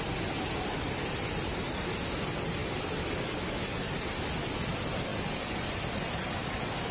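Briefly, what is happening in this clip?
Heavy rain and muddy runoff rushing down a road: a loud, steady wash of water noise.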